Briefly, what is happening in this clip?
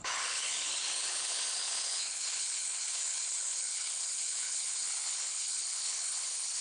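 Corded circular saw ripping lengthwise through a wooden board.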